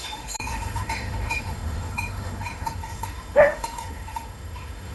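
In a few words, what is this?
sheep flock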